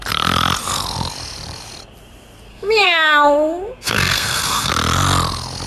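A cat meowing once, about two and a half seconds in, with a single call that dips and then rises in pitch. Two rushes of hissing noise, one near the start and one right after the meow, come on either side of it.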